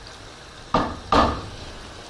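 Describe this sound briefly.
Wooden spoon stirring chicken curry in a steel pot.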